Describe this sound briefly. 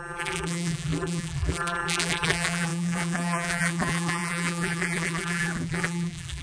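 Dirt bike engine revving hard and unevenly, its pitch swinging up and down over and over, as the rear wheel spins in deep mud on a climb.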